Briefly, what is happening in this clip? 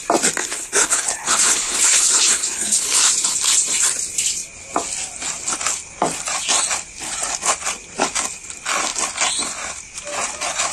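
Knife cutting garlic and other spices into small pieces on a cutting board: a run of irregular sharp taps and knocks, with short pauses between bursts.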